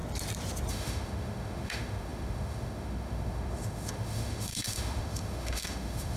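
Small sharp clicks and rustles of gloved hands handling a carburetor and rubber fuel line in a paper-towel-lined foil tray: one crisp click about one and a half seconds in, the loudest cluster of clicks near five seconds and another near six, over a steady low hum.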